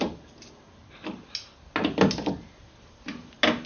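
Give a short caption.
Irregular knocks and clicks of hand tools and metal parts working inside an Opel Vectra B car door while the central-locking actuator's screws are tightened.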